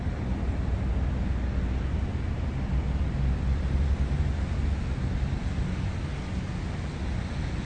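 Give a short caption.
Steady city street noise: a low traffic rumble.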